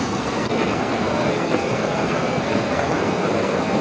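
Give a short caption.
Shallow rocky stream rushing and splashing over boulders in small rapids: a steady wash of water that steps a little louder or softer several times.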